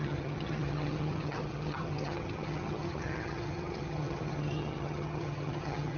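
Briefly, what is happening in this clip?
Serving spoon scraping and clinking against a frying pan and plate as a dry radish curry is spooned out.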